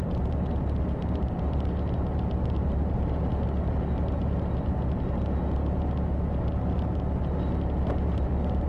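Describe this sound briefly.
Scania truck cruising at steady speed, a constant low drone of engine and tyre noise heard from inside the cab.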